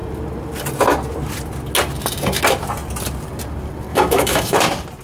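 Knocks and clunks of a Honda ATC three-wheeler being tipped up and shoved into a van's sliding-door opening. The sharpest knock comes about a second in, a few more follow, and a quick run of bumps comes near the end.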